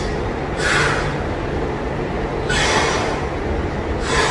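A man breathing hard from the effort of flutter kicks: three faint, hissy breaths, one every second and a half or so.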